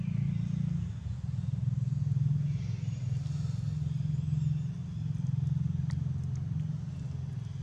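A motor engine running steadily, heard as a low, even hum.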